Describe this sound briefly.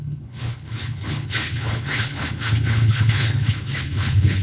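Paintbrush scrubbing priming paint onto the cotton canvas of a wood-framed panel in quick, rhythmic back-and-forth strokes.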